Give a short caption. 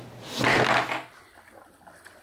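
A loaded SIC Atlantis touring paddleboard knocking against the sawhorses as it is handled.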